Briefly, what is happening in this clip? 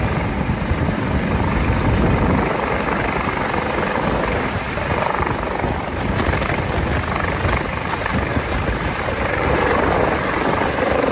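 Air ambulance helicopter lifting off and climbing away overhead.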